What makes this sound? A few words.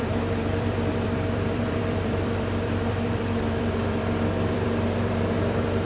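vacuum pump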